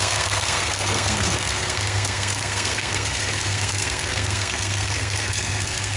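Tempura-battered string beans deep-frying in a pan of hot oil: a steady crackling sizzle, with a low steady hum under it.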